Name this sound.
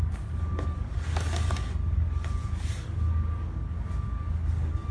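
cardboard box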